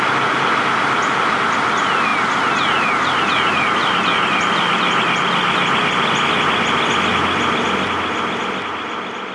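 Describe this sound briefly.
Spring birdsong recorded on a phone with an added echo effect.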